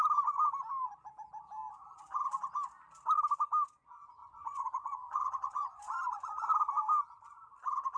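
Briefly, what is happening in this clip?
Several zebra doves (perkutut) cooing at once in a busy, overlapping chorus.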